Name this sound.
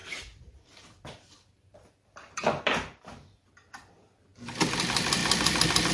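sewing machine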